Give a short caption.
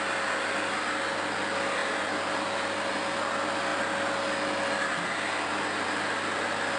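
Vacuum cleaner running steadily, with an even rush of suction and a constant motor whine; the nozzle is fitted with a fabric dusting mitt for dusting a fireplace.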